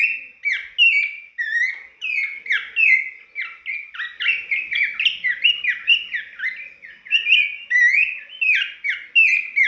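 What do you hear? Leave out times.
A caged pelanduk semak, a babbler, singing a fast, unbroken string of short, clear whistled notes.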